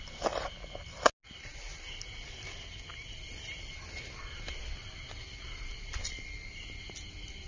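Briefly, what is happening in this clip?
Steady chorus of insects, several high, unbroken tones held throughout.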